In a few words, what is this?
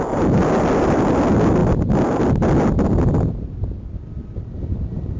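wind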